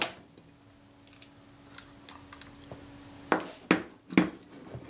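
Small metal clicks and knocks from a Kodak Retina IIa camera body being handled on the bench: one sharp click just after the start, then three sharp knocks within about a second, some three and a half seconds in, as the body is turned over.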